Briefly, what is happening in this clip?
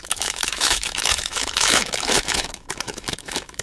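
Trading-card pack wrapper being torn open and crinkled.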